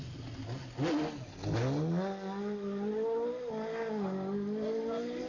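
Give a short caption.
Legends car's Yamaha four-cylinder motorcycle engine slowing for a hairpin with its revs falling.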